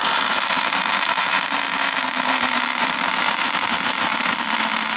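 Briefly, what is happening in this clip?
Small brushed DC motor being overdriven to destruction, running with a high whine while its brushes arc and spark.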